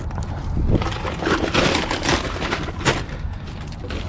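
Plastic snack and candy packaging rustling and crinkling in irregular bursts, with a few sharp knocks, as the packages are picked out of a plastic shopping cart by gloved hands.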